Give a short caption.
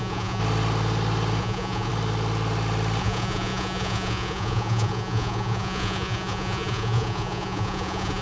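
Mini skid steer's engine running steadily at a constant speed.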